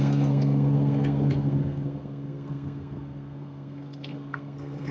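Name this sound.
water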